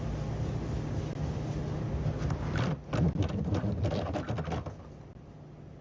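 Pizza dough being slapped and pressed on a floured counter: a quick run of sharp slaps over about two seconds, against a steady machine hum that stops abruptly about four and a half seconds in.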